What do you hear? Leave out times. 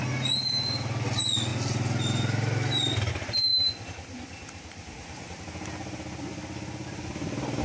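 A motorbike engine passing.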